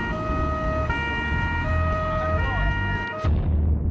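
Two-tone police siren alternating between a high and a low note about every three-quarters of a second, over a low rumble. It cuts off suddenly about three and a half seconds in.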